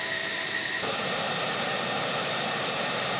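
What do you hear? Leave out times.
F-16 Fighting Falcon jet engine running with a steady high whine.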